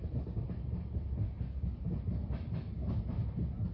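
Moving passenger train heard from inside the carriage: a steady low rumble of wheels on the track, with irregular clicks and rattles that come thickest between about two and a half and three and a half seconds in.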